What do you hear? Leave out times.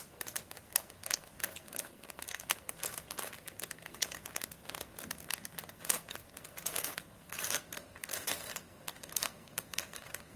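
Plastic pieces of a Dayan + MF8 crazy five-layer pentahedron clicking and clattering as its layers are turned quickly by hand to scramble it, in an irregular run of clicks with a few short pauses. The thin layers move really freely.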